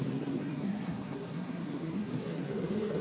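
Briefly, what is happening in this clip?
A procession of motorcycles riding past at low speed, several engines running at once, their notes overlapping and drifting up and down in pitch.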